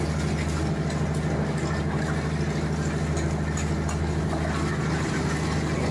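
A steady, low mechanical hum like a running engine, with a few light clicks over it.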